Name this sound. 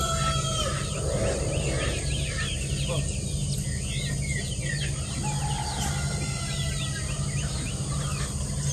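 chicken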